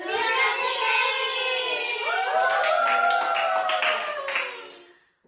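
Several young women singing together in sustained, sliding notes, with hand clapping joining about halfway through; the singing and clapping stop a little before the end.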